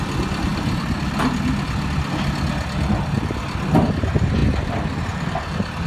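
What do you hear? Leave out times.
Low, steady rumble of a large truck's engine running.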